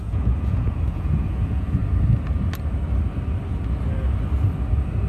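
Steady low rumble of cabin noise inside a Boeing 717-200, its engines running, with one light click about two and a half seconds in.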